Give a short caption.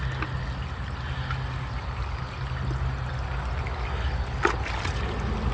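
Degreaser liquid trickling and sloshing in a plastic bucket as a hand lifts a wet petrified wood slice out of it.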